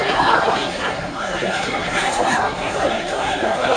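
Several people talking at once in a large room: overlapping, indistinct chatter.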